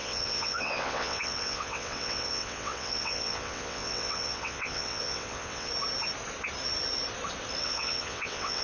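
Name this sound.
insect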